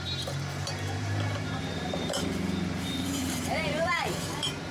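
A steel tyre lever clinking against a motorcycle's alloy wheel rim as it prises the tyre bead over the rim edge: three sharp metallic clinks, the loudest about two seconds in. A voice calls out briefly near the end over a low steady background hum.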